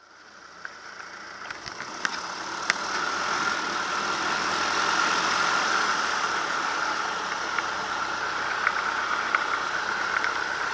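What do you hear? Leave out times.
Marquart Charger biplane's piston engine and propeller running at low power on the ground, a steady drone with a hiss of propwash.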